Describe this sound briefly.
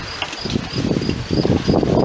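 Wheeled garden cart rumbling and rattling in uneven bursts as it is pushed over grass and paving, under a steady high cricket chirping.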